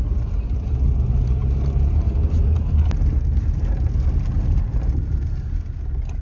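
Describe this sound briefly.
Low, steady rumble of a car driving on a dirt road, heard from inside the cabin.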